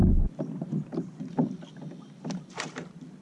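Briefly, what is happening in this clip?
Scattered knocks, clicks and handling noise of fishing gear against a plastic fishing kayak.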